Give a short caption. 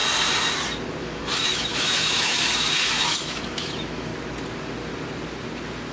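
Cordless drill spinning a wire wheel brush against the glued perimeter of the BMW's PCV diaphragm seat, scuffing the surface to rough it up for glue.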